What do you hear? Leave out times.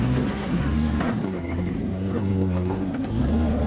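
Jeep Wrangler YJ's 2.5-litre four-cylinder engine revving up and down repeatedly in short rises and falls under off-road load.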